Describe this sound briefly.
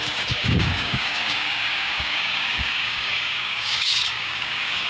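A phone being handled and moved about.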